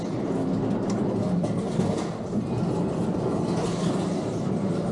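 Roller coaster chain lift clattering steadily as it pulls the car up the lift hill.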